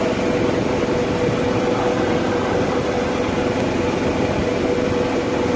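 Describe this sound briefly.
Golf cart driving at a steady speed: a steady, unchanging hum over a constant rush of noise from the ride.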